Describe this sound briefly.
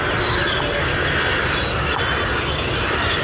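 Outdoor ambience of birds chirping and calling.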